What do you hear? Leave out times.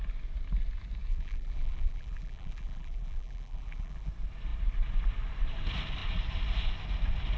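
Mountain bike rolling along a dirt singletrack, heard as a steady rumble of wind buffeting the camera microphone with the hiss of tyres on the gravelly trail.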